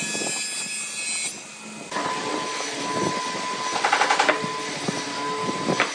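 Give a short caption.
Table saw running and cutting through a glued-up block of wood strips, a steady motor hum under the rasp of the blade in the wood.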